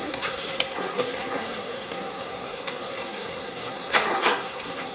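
A steady machine hum with one constant tone runs throughout, with a few light clinks. About four seconds in comes a short splash as hot water is tipped from a large ceramic noodle bowl back into the stockpot.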